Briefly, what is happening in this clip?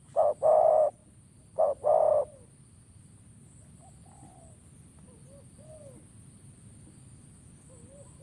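Spotted doves cooing.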